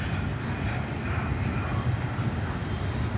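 Steady rumble of a passing double-stack intermodal freight train's well cars, steel wheels rolling on the rail.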